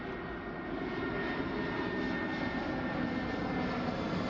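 Twin-engine jet airliner passing low overhead: a steady, loud engine rush with a thin high whine running through it, growing a little louder about a second in.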